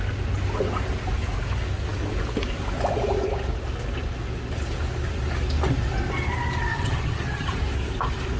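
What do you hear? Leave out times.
Water dripping and gurgling as a Steinbach pool robot is lowered into the pool and sinks, air bubbling out of it, with small scattered splashes and clicks over a steady low rumble.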